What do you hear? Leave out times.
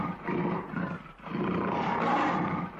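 A lion roaring, a run of about five rough roars with short breaks between them.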